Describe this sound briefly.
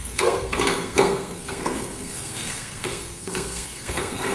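Wooden spatula stirring and scraping spiced chicken in a pot as it sautés, over a steady sizzle of frying.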